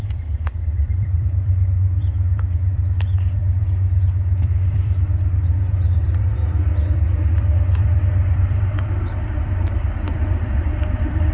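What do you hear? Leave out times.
Diesel locomotives of an approaching intermodal freight train.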